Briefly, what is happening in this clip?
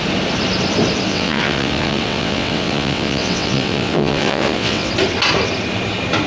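SUV slowly towing a kayak trailer away.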